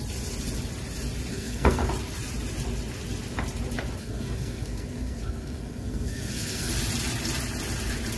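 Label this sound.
frying food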